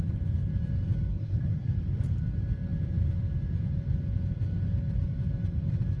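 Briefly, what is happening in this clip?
Cabin noise over the wing of a Boeing 737-900ER during takeoff and initial climb: its CFM56-7B engines at takeoff thrust make a steady, loud low rumble.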